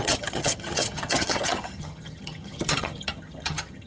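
Socket ratchet clicking in quick, uneven runs while backing out small mounting bolts, then one sharp metallic click a little over two and a half seconds in.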